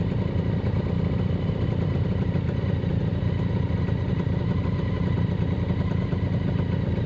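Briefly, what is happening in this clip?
Yamaha SS motorcycle engine running steadily under way, with a dense low rumble.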